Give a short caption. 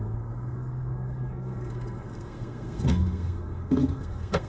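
A steady low mechanical hum on a fishing boat.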